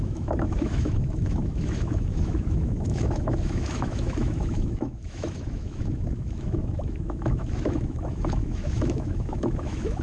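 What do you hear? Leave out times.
Wind buffeting the microphone with a steady low rumble, over water slapping and splashing irregularly against the hull of a kayak moving through choppy lake water.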